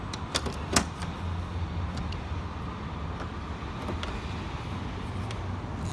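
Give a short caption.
Nut driver turning out fasteners on a car door's inner steel frame: scattered sharp metal clicks and taps over a steady low hum.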